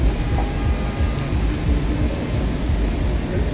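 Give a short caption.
Outdoor street ambience: a steady low rumble that fluctuates constantly, with a faint hiss above it.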